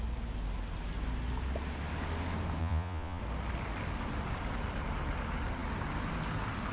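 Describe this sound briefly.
Wind rumbling on the microphone of a moving bicycle, with road traffic.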